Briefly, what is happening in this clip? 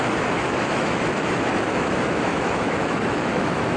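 Steady, even wash of surf on a sandy beach.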